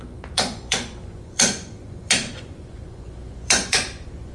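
Click-type torque wrench clicking as cylinder head bolts are tightened to 250 inch-pounds: about seven sharp, separate clicks at uneven intervals, two of them in a quick pair near the end.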